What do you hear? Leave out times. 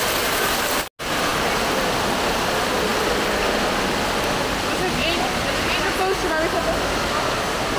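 Fountain jets splashing steadily into a pool, with a background murmur of people's voices.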